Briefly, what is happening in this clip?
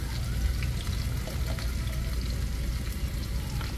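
Skillet of chicken, vegetables and broth sizzling steadily on a gas burner. Now and then a metal slotted spoon clinks against the pans as noodles are scooped in and stirred.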